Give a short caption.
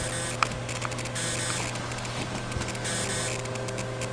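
Camcorder's own running noise: a steady hum under a hiss that comes and goes.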